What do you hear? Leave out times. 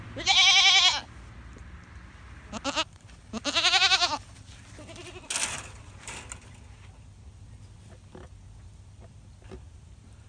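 Goats bleating, about eight separate bleats.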